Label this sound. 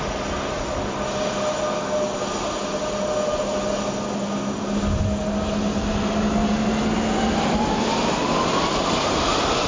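jet engine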